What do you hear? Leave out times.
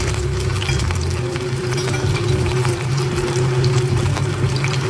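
Breaded chicken nuggets deep-frying in hot oil in a stainless steel pot: a steady crackling sizzle full of small pops, as a fork turns the pieces. A steady low hum runs underneath.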